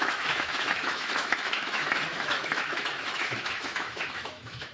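Audience applauding after a talk. The clapping holds steady, then thins and dies away near the end.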